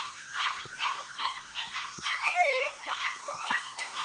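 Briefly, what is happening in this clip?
Young Presa Canario dogs yipping, whining and barking in excitement while playing.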